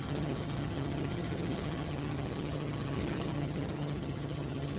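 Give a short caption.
A vehicle engine running while moving along a street, with heavy wind rumble on the microphone.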